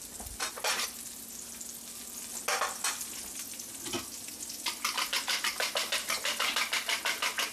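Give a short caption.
Eggs being beaten in a bowl.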